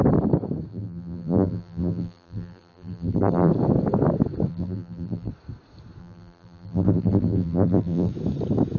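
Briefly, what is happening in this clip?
Wind buffeting the microphone in gusts, with several brief lulls.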